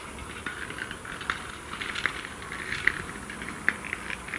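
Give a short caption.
Natural ice crackling and ticking.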